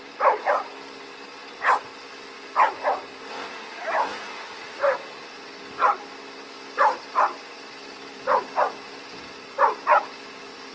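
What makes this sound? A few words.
dog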